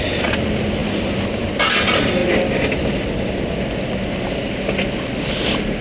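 Metal clanks and rattles of a bicycle knocking against a steel bike rack as it is parked: one sharp clank about one and a half seconds in, then a few lighter clinks near the end.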